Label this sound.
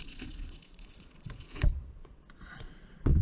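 pouring water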